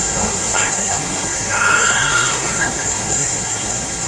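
A young child's high-pitched voice: a short rising call just under a second in, then a held, arching cry or squeal for about a second around the middle.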